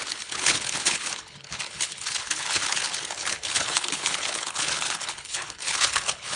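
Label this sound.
baking paper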